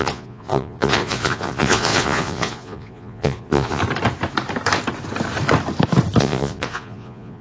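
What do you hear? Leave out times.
Cardboard supplement boxes and paper packaging being handled and opened.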